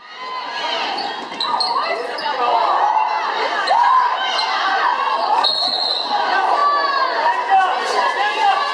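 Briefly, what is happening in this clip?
Basketball game sounds in a large gym: many spectators' voices shouting and cheering over the ball bouncing on the court.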